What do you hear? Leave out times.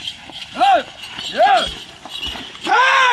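Several men shouting loud, rising-and-falling calls to drive a pair of Ongole bulls pulling a load.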